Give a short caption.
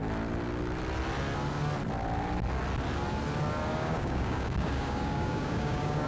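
KTM 1290 Super Duke R's V-twin engine heard on board at track speed, with heavy wind and road rush.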